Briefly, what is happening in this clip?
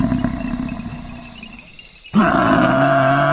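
Buffalo bellowing.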